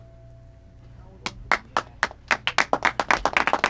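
After a moment of near silence, a few people clap, starting about one and a half seconds in. The claps are scattered at first and come quicker and closer together toward the end.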